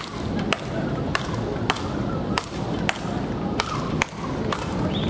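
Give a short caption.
Speedball rackets striking the ball tethered to the pole in a fast rally.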